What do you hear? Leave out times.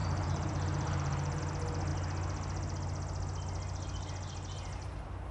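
A road vehicle passing by.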